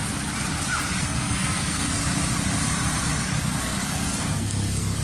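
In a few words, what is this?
background noise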